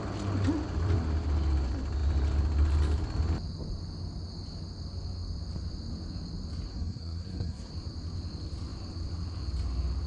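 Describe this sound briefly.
Steady high-pitched trill of insects over a low rumble.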